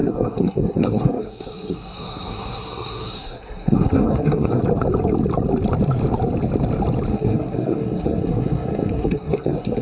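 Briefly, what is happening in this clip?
Water churning against an underwater camera housing while swimming, a steady low muffled rumble.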